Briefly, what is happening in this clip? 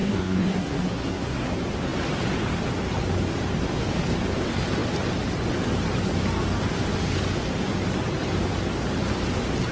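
Wind noise on the microphone over water sounds.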